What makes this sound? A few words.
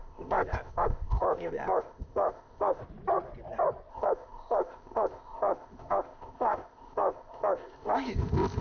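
dog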